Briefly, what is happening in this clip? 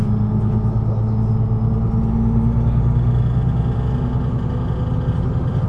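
MAN NG 313 articulated bus's diesel engine running under way.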